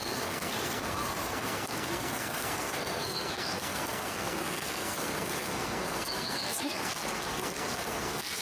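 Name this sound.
plough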